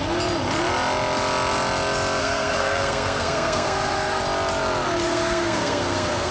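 Carbureted Mopar Magnum V8 revving up and held at steady high revs during a burnout on drag slicks. The revs drop about five seconds in and climb again near the end.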